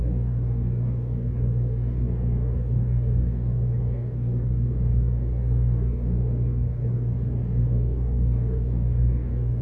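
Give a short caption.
Steady low machine hum with a deep rumble under it and a fainter steady tone above, running on without a break except for a few brief dips. The resident takes it for machine noise coming from a neighbouring apartment.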